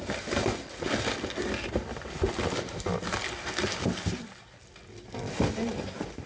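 A cardboard subscription box being handled and tipped while things are taken out of it: rustling and crinkling of the packaging, with several light knocks and taps. There is a quieter moment a little past the middle.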